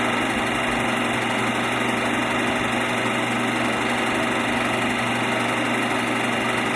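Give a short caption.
A steady mechanical whirr with a low hum, unchanging in level and pitch throughout.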